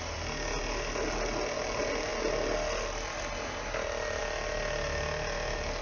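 Electric fillet knife running as it cuts along a sheepshead, a steady motor whir with a few held tones, stopping abruptly about five and a half seconds in.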